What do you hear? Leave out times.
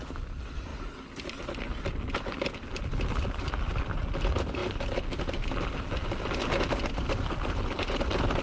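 E-mountain bike riding down a stony trail, heard from a rider-mounted action camera: wind buffeting the microphone, tyres rolling over loose stones, and frequent rattles and knocks from the bike.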